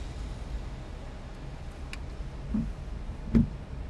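Low steady rumble of a car in slow stop-and-go traffic, heard from inside the cabin. There are a few short clicks, and a low knock about three and a half seconds in is the loudest sound.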